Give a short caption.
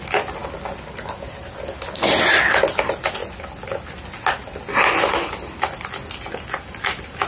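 Wooden chopsticks stirring and scraping inside a metal ladle of dalgona, melted sugar foamed up with baking soda.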